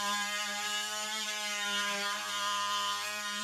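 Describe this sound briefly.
Oscillating multi-tool buzzing steadily as its blade cuts a wood shim flush with a door jamb, the pitch sagging slightly now and then as the blade bites.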